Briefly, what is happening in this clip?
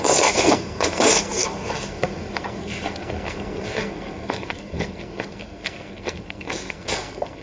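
A person eating noodles with chopsticks, close to the microphone.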